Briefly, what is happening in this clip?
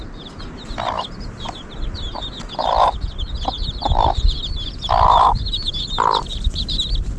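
A brood of chicks peeping without a break in quick, high chirps. A hen clucks several times over them.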